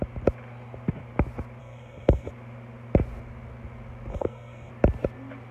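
Plastic T-rex toy figure being handled, giving about ten irregular clicks and knocks as its jointed parts are moved, over a steady low hum.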